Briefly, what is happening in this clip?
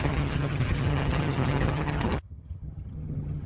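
Mountain bike riding fast down a dirt forest trail, heard from the rider's camera: heavy wind buffeting on the microphone over a deep rumble of tyres on the ground, with frequent knocks and rattles from the bumps.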